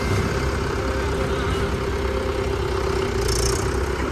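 Mahindra 475 DI tractor's diesel engine idling steadily.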